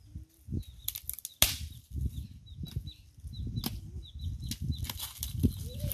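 Dry sticks and leaves rustling and knocking as firewood is picked from a pile, with several sharp cracks of sticks snapping or striking each other. A small bird chirps repeatedly in the background.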